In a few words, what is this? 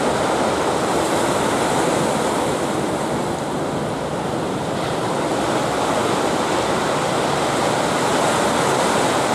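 ocean surf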